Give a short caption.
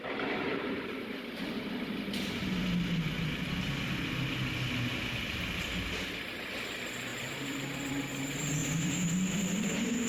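Lamborghini Aventador S's V12 engine running at low speed inside a concrete underground car park.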